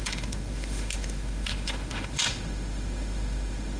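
Irregular clicks of a laptop keyboard being typed on, about eight taps spread over the few seconds, the loudest about two and a half seconds in.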